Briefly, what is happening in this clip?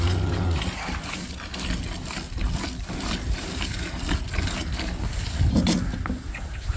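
Hand-milking a cow into a metal pail.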